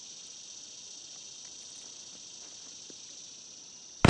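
Steady high chirring of insects, then near the end a single loud shot from a Lyman Great Plains .50 caliber percussion muzzleloading pistol, fired with a light powder charge the shooter puts at about 10 grains and calls a kind of wimpy shot.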